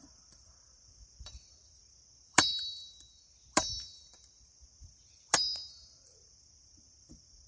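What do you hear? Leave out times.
Machete chopping cassava stems: eight sharp strikes in irregular groups, each with a short metallic ring from the blade. A steady high insect buzz runs underneath.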